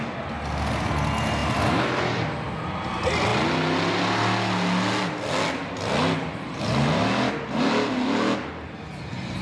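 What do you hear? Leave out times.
Monster truck engine revving hard, its pitch climbing and falling again and again as the truck charges around the dirt arena.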